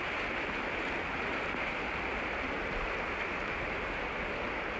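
Shallow, fast-flowing rocky stream running over and around stones, a steady rush of water.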